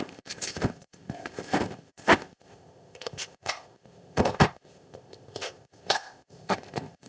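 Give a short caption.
Packaged snacks and bottles being set one by one into plastic fridge bins: a quick, uneven run of plastic clicks and knocks.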